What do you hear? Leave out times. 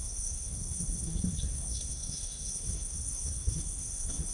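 Wind rumbling on the microphone over a steady, high-pitched trill of crickets.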